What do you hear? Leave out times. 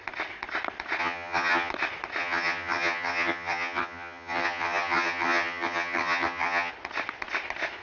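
Ghengis category 4 firework cake firing: a fast, continuous run of sharp cracks and bangs from shots launching and bursting.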